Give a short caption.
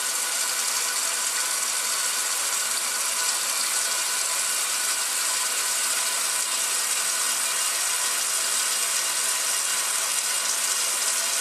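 1968 Kenmore top-load washer agitating a load in its wash cycle, the motor and agitator drive running steadily.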